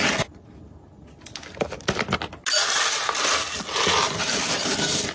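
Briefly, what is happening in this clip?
Dry rodent food (pellets, seeds and grains) poured from a stainless steel scoop and plastic tubs into a plastic tub, rattling with sharp clinks of the metal scoop. It comes as several pours with short breaks between them.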